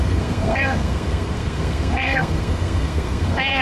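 Domestic cat meowing three times, about a second and a half apart, each meow louder than the one before.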